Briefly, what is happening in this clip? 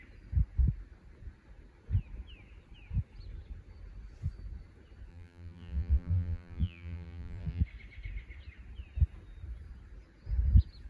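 Small birds chirping: short falling notes in quick little series, over irregular low bumps and rumbles on the microphone.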